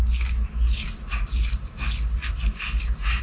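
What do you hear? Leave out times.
A cat biting and chewing fresh catnip (Nepeta cataria) leaves.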